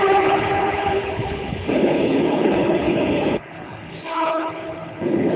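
Sydney Trains train horn sounding a blast of about two seconds, followed by the steady noise of the train running. After a cut about three and a half seconds in, a second, shorter horn blast comes, then the noise of a train running through a station.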